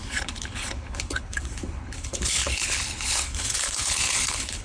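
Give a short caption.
Small plastic zip bags of diamond painting drills crinkling as they are handled.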